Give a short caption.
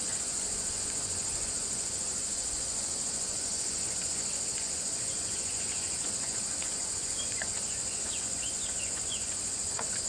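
Steady, high-pitched insect chorus of a tropical forest, broken by a few sharp clicks and some faint short chirps.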